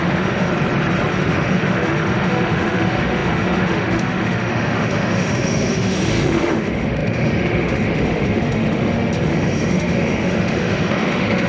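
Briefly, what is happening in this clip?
Steady rush of fuel draining from a Boeing 787 main-tank sump into a sample bucket, over a low mechanical hum. After a brief cut to silence, fuel is heard rushing through a Boeing 737's refuel valves into the refuel manifold, pumped aboard from a refuel truck: a steady, even rushing.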